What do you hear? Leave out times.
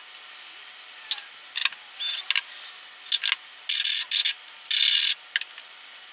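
Lumber being handled on a wooden workbench frame: irregular short scrapes and rubs of wood on wood, with light ticks and knocks between them. The sound is thin and hissy.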